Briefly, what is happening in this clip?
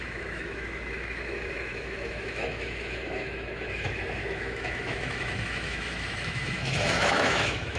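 Battery-powered Trackmaster toy train running on plastic track, its small motor whirring steadily.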